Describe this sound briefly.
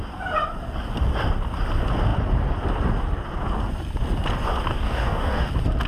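Mountain bike descending at speed, heard from a camera mounted on the rider: wind rushes over the microphone while the tyres and frame rattle and knock over the dirt trail and wooden boardwalk.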